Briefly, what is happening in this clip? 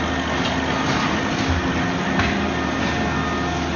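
Forklift with a bale clamp running and manoeuvring, its reversing alarm beeping in spells over a steady engine hum and a constant high whine.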